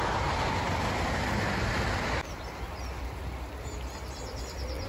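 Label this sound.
rain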